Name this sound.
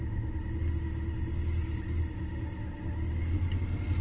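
motorcycle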